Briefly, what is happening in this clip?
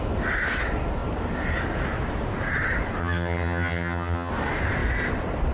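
Crows cawing: about eight harsh caws, spaced irregularly.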